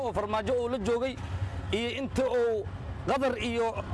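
A man talking continuously, with a steady low engine rumble underneath, as from a small running vehicle.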